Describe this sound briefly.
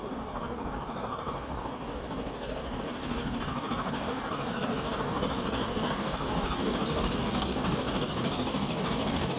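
GWR Castle Class 4-6-0 steam locomotive 5043 working a train under steam, its exhaust growing louder as it approaches.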